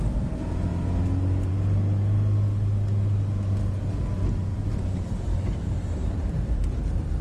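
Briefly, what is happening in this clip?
Vehicle driving slowly on a dirt road, heard from inside the cab: a steady low engine and tyre rumble.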